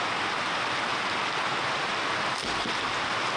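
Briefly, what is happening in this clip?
Steady rush of a shallow creek running over rocks.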